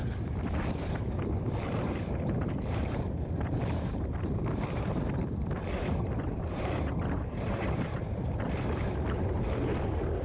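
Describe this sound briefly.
Freight train cars rolling directly over a microphone set between the rails: a loud, unbroken rumble and rush of air, with frequent sharp clacks as the wheelsets pass over the rails.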